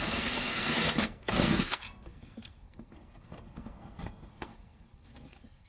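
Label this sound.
power drill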